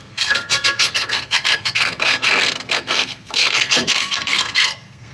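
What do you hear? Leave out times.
Screwdriver scraping caked grime and rust out of the grooves of the surface where a truck's front wheel hub seats.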